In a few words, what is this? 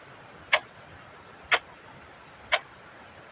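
clock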